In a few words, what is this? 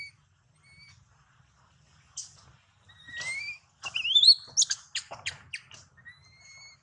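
baby monkey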